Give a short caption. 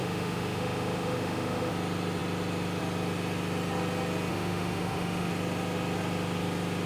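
Large engine idling steadily at an even pitch.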